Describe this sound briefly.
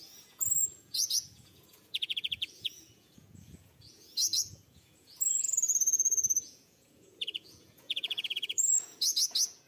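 A male Van Hasselt's sunbird (kolibri ninja) singing in bursts: sharp, very high chips, short fast buzzy trills and quick descending whistles.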